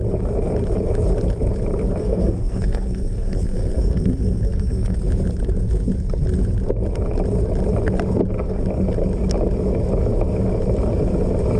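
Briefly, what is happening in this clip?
Steady, loud rumble of wind on the microphone and a cyclocross bike rolling over rough off-road ground during a race.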